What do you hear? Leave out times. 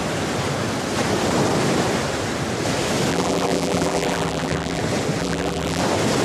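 Sea surf.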